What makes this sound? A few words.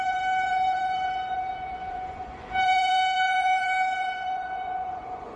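train horn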